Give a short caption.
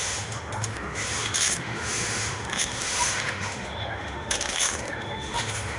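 Distant voices of people out in a park, faint and unclear. Brief crackling and rustling noises come close to the microphone several times.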